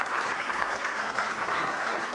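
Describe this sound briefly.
An audience applauding, many hands clapping together in a dense, steady patter.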